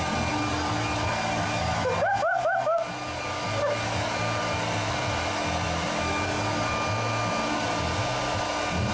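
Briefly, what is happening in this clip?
Handheld hairdryer blowing steadily on its cool setting.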